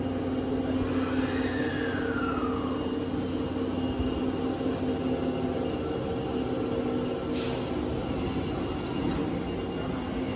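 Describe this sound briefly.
Osaka Metro 22 series subway train pulling out of an underground station: a steady running noise with a constant hum.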